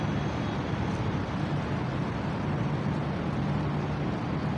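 Steady outdoor background noise: a low, even rumble with hiss over it, with no distinct events.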